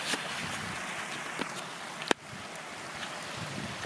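Small creek running over rocks, a steady hiss of flowing water, with a single sharp click a little over two seconds in.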